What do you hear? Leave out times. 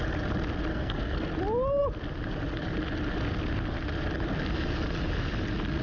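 Wind rushing over a handlebar-mounted camera's microphone together with mountain-bike tyres rolling over a gravel forest road, a steady loud rumble.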